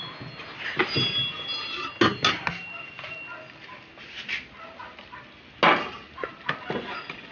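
A few sharp knocks and clatters from an air fryer's basket being pulled out and handled, the loudest about two seconds in and again past halfway. Faint animal calls sound in the background.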